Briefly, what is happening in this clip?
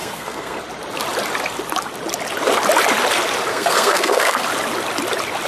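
Small waves washing and lapping onto a sandy lagoon shore.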